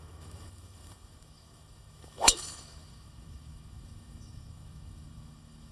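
A driver striking a teed-up golf ball: one sharp crack about two and a half seconds in, with a short hiss trailing after it, over a faint steady low hum.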